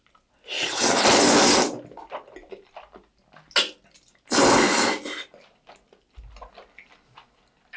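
Two long, loud slurps of jjajangmyeon noodles in black bean sauce, the first about half a second in and the second about four and a half seconds in, followed by soft chewing and mouth clicks.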